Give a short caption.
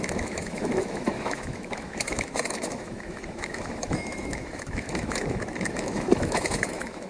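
Mountain bike riding fast down a rough dirt singletrack: knobby tyres rolling on dirt, with the frame, chain and parts rattling and knocking over bumps and steps.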